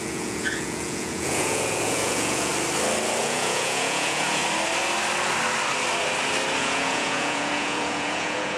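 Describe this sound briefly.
Two drag-racing cars, one a 1991 Pontiac Trans Am, hold at the starting line with their engines running steadily.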